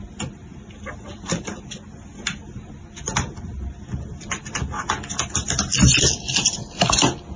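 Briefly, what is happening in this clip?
A pencil scratching and tapping on a notebook page while a small parrot pecks at the pencil and steps about on the paper.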